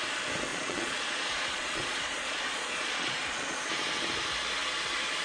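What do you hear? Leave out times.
Electric kitchen mixer running steadily at high speed, whipping the mousse mix and milk.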